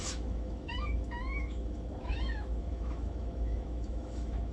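Kittens meowing: three short, high meows about one, one and a half, and two and a half seconds in, over a steady low hum.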